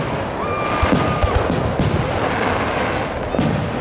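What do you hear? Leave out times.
Aerial fireworks going off in quick succession: a near-continuous barrage of shell bursts and crackling with no real pause.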